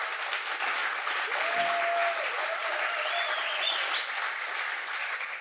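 Studio audience applauding steadily in response to a stand-up punchline.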